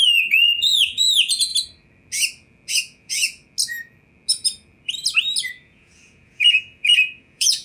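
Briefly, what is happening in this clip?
Oriental magpie-robin singing: a rapid, varied string of slurred whistles, sharp chirps and buzzy rattling trills.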